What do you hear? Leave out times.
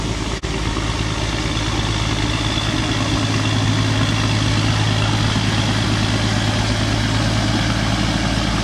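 Class 03 diesel shunter D2128's Gardner eight-cylinder engine running with a steady low drone as it works a rake of coaches past, over the rumble of the coach wheels on the track. It grows louder as the shunter comes by and fades as it moves away.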